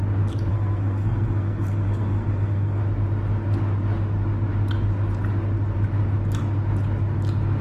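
Chewing soft homemade sponge cake: squishy mouth sounds with a few small, sharp clicks scattered through, over a steady low hum.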